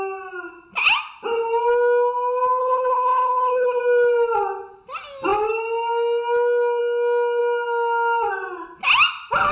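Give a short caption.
A dog howling.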